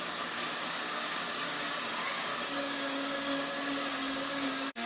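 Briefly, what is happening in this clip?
Mondial electric blender running continuously, emulsifying eggs, lemon juice, salt and oil into mayonnaise as oil is added little by little, its motor hum wavering slightly in pitch.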